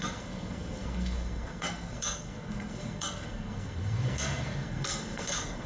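A spoon clinking and knocking against a glass mixing bowl, about seven sharp irregular clicks, as baguette dough is folded over on itself to develop the gluten.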